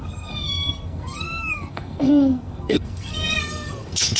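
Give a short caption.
Small kittens meowing: a string of high, arching mews one after another.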